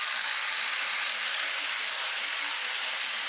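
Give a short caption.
Lionel 2026 toy steam locomotive running around its track: a steady whirring rattle of its motor, gears and wheels on the rails.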